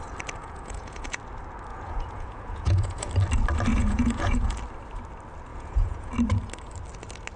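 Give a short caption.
Irregular sharp clicks and taps of a hawfinch and bullfinches pecking and cracking seeds at a wooden bird table, over an intermittent low rumble.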